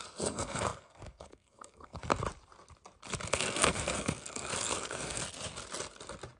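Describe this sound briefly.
A printed wrapper around a photocard binder being torn open and crinkled by hand, in several bursts with short pauses between them.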